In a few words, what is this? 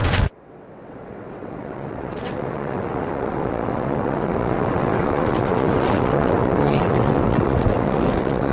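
ambient noise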